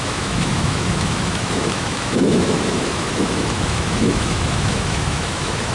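Thunder rumbling over steady rain. The rumble swells to its loudest about two seconds in, with a couple of smaller swells after it.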